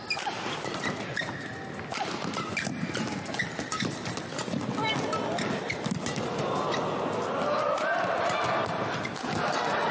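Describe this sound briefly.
Badminton rally in an arena: a rapid, irregular run of sharp racket strikes on the shuttlecock.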